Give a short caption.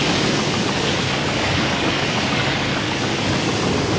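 Steady rushing noise of wind and a rough sea, with the waves surging and breaking.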